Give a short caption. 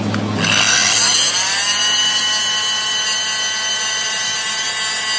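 A steady low hum.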